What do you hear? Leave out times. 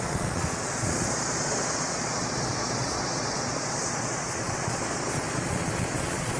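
Pressure washer jet spraying water into a car's engine bay: a steady hiss of the spray and water splashing over the engine, the first rinse of an engine bay clean.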